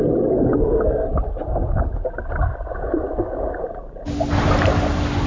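Muffled underwater noise from a camera held below the surface while a boat hull is scrubbed clean of algae. About four seconds in it changes to a boat's engine running with a steady low hum.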